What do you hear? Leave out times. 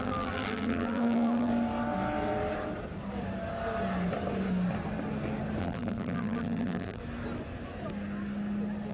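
Two racing cars, a 1996 Renault Laguna BTCC touring car and a BMW E30 Group H hillclimb car, lapping hard. Their engines rev up and drop back through the gears again and again, the pitch rising and falling as they brake, accelerate and pass.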